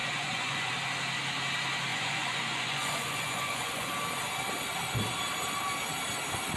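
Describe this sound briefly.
A large vertical band sawmill running and cutting a meranti log, a steady mechanical saw noise. Its highest hiss drops out and comes back a few times, and there are a few dull low knocks.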